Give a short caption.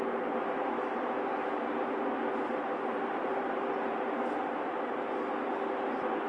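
Steady mechanical hum of an underground metro station, with several held tones over a constant drone that does not rise or fall.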